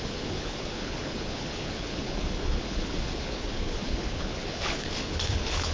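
A white-tailed buck's hooves crunching in dry fallen leaves: one step just after the start, a pause with only a steady hiss, then a run of steps from about four and a half seconds in.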